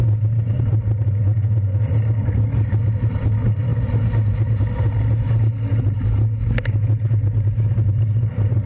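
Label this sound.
bicycle road noise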